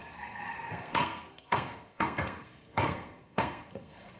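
Butcher's heavy cleaver chopping beef on a round wooden log block: six hard chops about half a second to a second apart, with a couple of lighter taps between.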